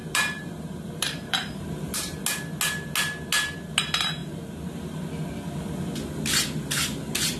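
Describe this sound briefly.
Hand hammer striking hot coil-spring steel on an anvil while forging a knife blade.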